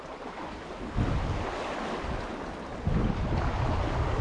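Wind buffeting the microphone in gusts over the wash of choppy sea water, the low rumble growing heavier about three seconds in.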